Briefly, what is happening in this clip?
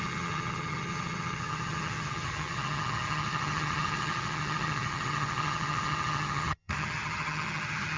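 John Deere 8000T-series rubber-tracked tractor's diesel engine running steadily under load while pulling a Mara land-levelling scraper.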